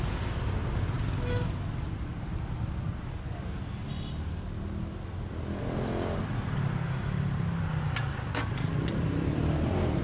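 Road traffic: motorbike and car engines passing with a steady low rumble, one engine swelling about five and a half seconds in and another near the end. A few sharp clicks come briefly about eight seconds in.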